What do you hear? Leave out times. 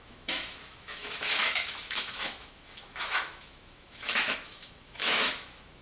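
Styrofoam packing insert being handled and picked at by hand, with a dozen or so short scratchy rubbing bursts.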